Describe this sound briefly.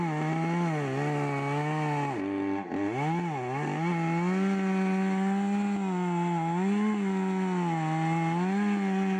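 Two-stroke chainsaw running at a steady speed.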